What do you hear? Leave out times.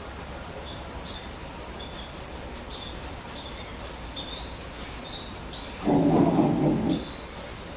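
Insects calling.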